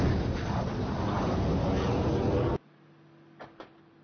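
Loud roaring rush of a surface-to-air missile launch heard from right beside the launcher. It cuts off suddenly about three seconds in, leaving a much quieter low hum with two short clicks.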